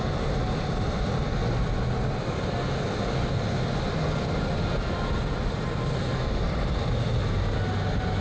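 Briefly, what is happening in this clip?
Northrop B-2 Spirit's four General Electric F118 turbofan engines heard as a steady, low jet rumble while the bomber flies toward the listener.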